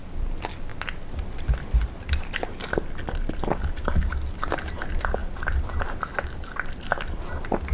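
A miniature pinscher eating from a ceramic bowl: a quick, irregular run of wet licks and chewing clicks as it laps the leftovers clean.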